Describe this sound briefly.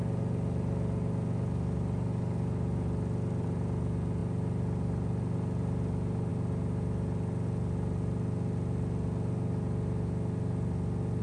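Electrolux EWT1567VIW top-loading washing machine spinning.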